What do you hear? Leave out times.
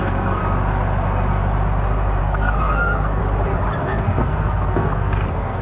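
Truck engine running while driving on a rough dirt road, heard from inside the cab.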